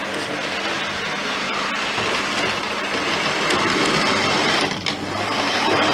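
Model HST (Class 43 power car) train with Mark III coaches running along the model railway track. Its motor and wheels make a steady whirring rumble that grows louder as it passes close by, with a few sharp clicks about four and a half seconds in.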